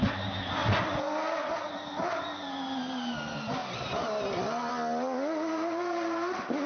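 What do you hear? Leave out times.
Peugeot 205 rally prototype racing past close by, its engine revving hard with the pitch climbing and dropping again and again.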